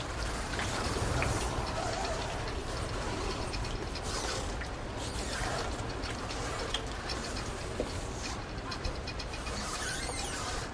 風櫃西港漁港, Penghu County - In the fishing port pier
Small fishing port, Small fishing village
Zoom H6 +Rode NT4
23 October, ~15:00